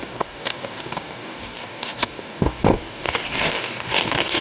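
A folded paper slip being cut open with scissors and handled, with small snips and rustles and one knock just under three seconds in, then the paper crinkling as it is unfolded.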